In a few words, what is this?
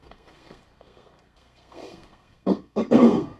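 cough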